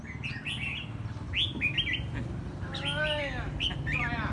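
Caged red-whiskered bulbul, a decoy bird, singing: short bright chirping phrases in quick succession, with a longer warbled phrase about three seconds in and again near the end. A steady low hum runs underneath.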